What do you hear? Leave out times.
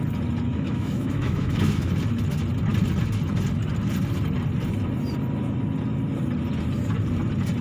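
Hydraulic excavator's diesel engine running under digging load, heard from inside the operator's cab, its pitch dipping and rising as the hydraulics work the boom and bucket.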